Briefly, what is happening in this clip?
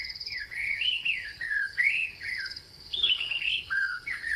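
Several songbirds singing at once: a run of short, varied, sliding phrases over a steady, rapid, high-pitched pulsing trill.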